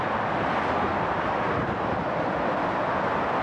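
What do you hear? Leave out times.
Steady motorway traffic noise: the tyres and engines of lorries and cars passing at speed on a multi-lane motorway.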